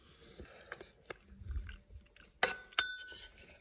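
Metal spoon clinking twice against a bowl near the end, the second clink ringing briefly, after a few faint scrapes and soft chewing of the pasta.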